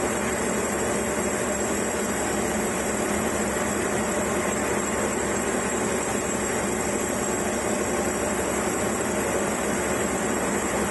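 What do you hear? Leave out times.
Sawmill band saw headrig running and cutting lengthwise through a log as the carriage feeds it: a loud, steady mechanical noise with a thin high whine.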